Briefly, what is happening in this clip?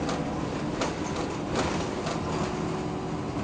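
Irisbus Citelis Line city bus with a Euro 5 diesel engine idling steadily while stopped.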